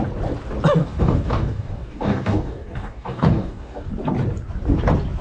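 Irregular hollow knocks and thumps aboard a fibreglass fishing boat, several in a row, over a steady low rumble.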